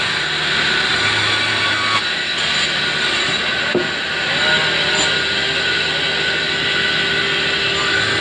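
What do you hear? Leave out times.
Large log band sawmill running steadily, its blade ripping lengthwise through a log: an even, unbroken sawing noise with a steady whine over it.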